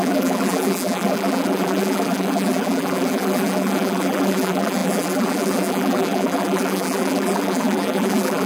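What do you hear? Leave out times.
Steady, even room noise with no words, with faint scattered clicks throughout.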